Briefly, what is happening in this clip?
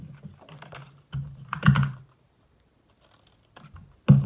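Paper and card being handled on a craft mat: light rustling, sliding and clicking.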